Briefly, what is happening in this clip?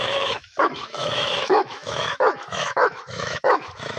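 Large Bully Kutta-type mastiff barking aggressively over and over, almost without pause.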